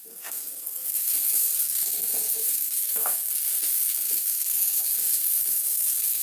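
Hands squeezing and mixing chicken pieces coated in rice flour and cornflour in a glass bowl: a steady, crackly rustle that starts about half a second in, with a few light knocks.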